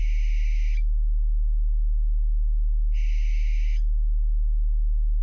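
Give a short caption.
A steady deep drone tone, the loudest sound throughout.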